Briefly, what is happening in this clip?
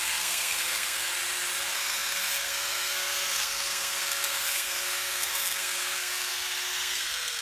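Corded angle grinder with a cutoff disc cutting through a car's steel front fender, a loud grinding hiss over the motor's whine.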